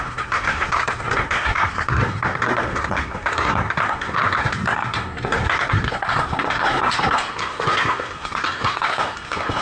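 Grass and brush fire crackling and popping as it burns through dry grass, leaves and undergrowth, with many small irregular snaps.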